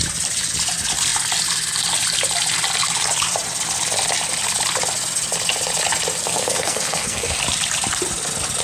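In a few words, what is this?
water tap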